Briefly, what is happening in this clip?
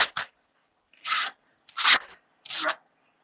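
Metal spoon scraping and tapping against a fine steel mesh strainer as tomato sauce is pressed through into a steel pot, heard over a video call. It comes in irregular scrapes and clicks.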